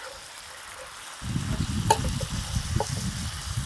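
Trout fillets sizzling faintly in oil in an electric skillet, with a metal spatula clicking against the pan a couple of times. A low rumble comes in about a third of the way through.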